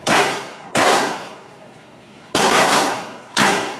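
Five handgun shots fired in a practical-shooting course of fire: two single shots about two-thirds of a second apart, a quick double tap about two and a half seconds in, then one more shot near the end. Each shot is sharp and loud with a short echoing tail.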